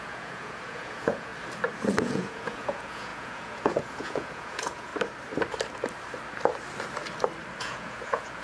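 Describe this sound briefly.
Cats moving about on a wooden floor: scattered light knocks, taps and scuffs at irregular intervals.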